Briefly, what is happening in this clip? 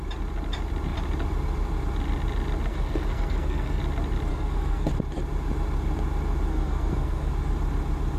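International DT466 six-cylinder diesel engine idling steadily, with short sharp clicks now and then over it.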